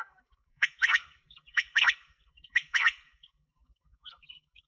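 Quail calling: three sharp, high calls about a second apart, each a quick double note, after a short rougher burst at the start.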